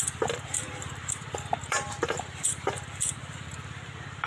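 Wooden rolling pin clattering and knocking on a wooden rolling board as dough is rolled out: about a dozen sharp clicks and knocks at uneven intervals, a few with a brief clinking ring. The loudest knock comes about two seconds in.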